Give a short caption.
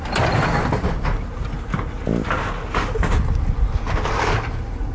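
Pens, markers and plastic bags clattering and crinkling as a hand rummages through a metal file-cabinet drawer, with the drawer sliding on its runners.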